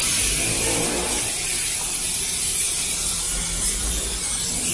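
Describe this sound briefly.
Aerosol can of tire foam spraying onto an engine bay.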